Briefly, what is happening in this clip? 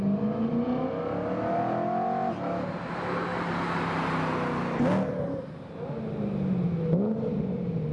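BMW E90 M3's V8 through a Laptorr aftermarket exhaust: engine pitch falls and settles.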